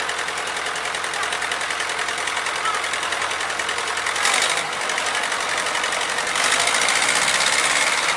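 Diesel engines of farm tractors and a loaded truck running under load together as the truck is towed out. The engines get louder about six and a half seconds in, as the truck starts to move, and the pitch rises near the end.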